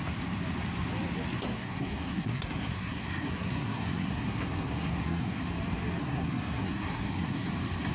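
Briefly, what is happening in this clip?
Diesel engine of a heavy road-building machine running steadily.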